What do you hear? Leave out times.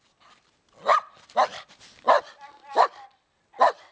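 A dog barking over and over in short, sharp barks.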